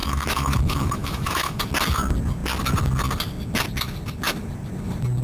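Scissors cutting down the side of a thin aluminium soda can: a string of irregular crisp snips and crinkles of the metal.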